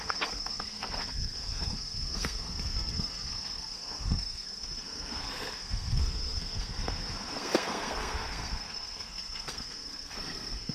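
Steady high-pitched drone of an insect chorus, with irregular low rumbling, soft thuds and a few clicks underneath.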